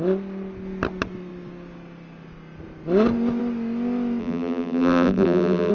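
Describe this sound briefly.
Audi R8's 5.2-litre V10 running through its stock exhaust at part throttle, the engine note stepping down.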